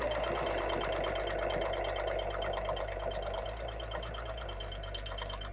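Janome HD9 straight-stitch sewing machine running fast, its needle stitching through eight layers of denim in a steady rapid ticking, which grows quieter over the last few seconds and stops.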